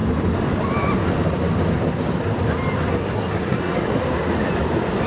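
Tram passing close by, its wheels rolling steadily on the rails, over a constant background din from the funfair.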